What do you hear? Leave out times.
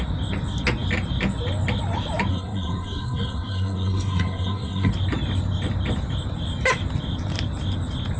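Crickets chirping in a steady pulsing rhythm over a low rumble, with a few sharp taps or clicks.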